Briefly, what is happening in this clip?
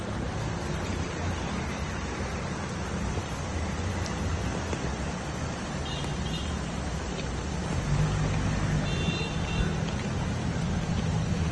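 Steady noise of heavy rain and floodwater running across a street, with a low rumble underneath.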